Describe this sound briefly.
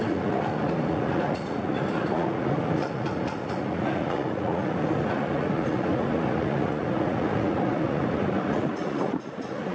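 Commercial kitchen exhaust hood fan running, a loud steady rushing hum.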